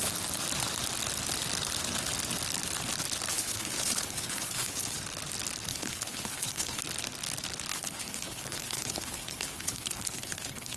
Plastic grocery bags
You could pretend this what ever you want. It could be fire crackling, a rock slide, walking through snow, an ocean… but it’s just a bunch of Safeway and Walmart grocery bags. Have fun
static, click